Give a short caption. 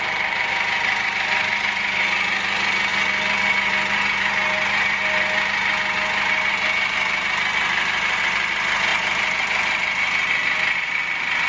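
GAZelle Next's 2.8-litre four-cylinder diesel idling steadily.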